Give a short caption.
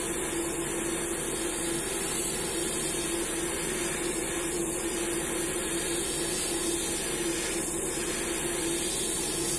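Steady whir of a small electric motor with a constant hiss of air, from an airbrush painting setup.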